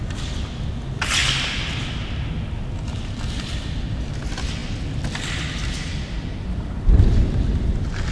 Walking inside a defunct workshop at nighttime. Stepping on various objects and moving them. Cars moving by on the nearby road. Zoom H5 and LOM Uši Pro microphones.
Manner-Suomi, Suomi, 1 August